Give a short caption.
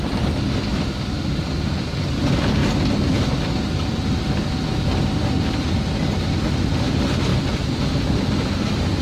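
Steady rumble of a vehicle driving on a rough, partly unsealed road, heard from on board: engine and tyre noise, loudest in the low range, with no big changes.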